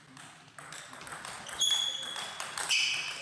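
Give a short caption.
Table tennis rally: the celluloid ball clicking back and forth off bats and table at an irregular pace.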